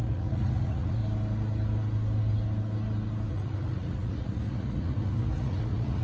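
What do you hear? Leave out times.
A steady low mechanical hum, like a running motor or engine.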